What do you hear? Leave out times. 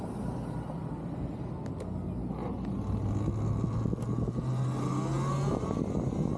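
Street traffic at a city intersection: cars idling and passing with a steady low hum.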